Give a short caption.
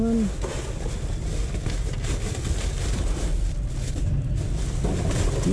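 Plastic rubbish bags and packaging rustling and crinkling, with small knocks, as gloved hands rummage through a full dumpster.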